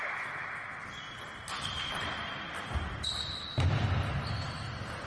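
Sports-hall background noise with two dull thuds a little under a second apart, about halfway through, the second louder.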